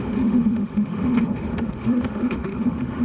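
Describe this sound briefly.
Dog sled running along a packed snow trail: the steady scraping hiss of the runners on snow, with frequent small clicks and knocks from the moving sled.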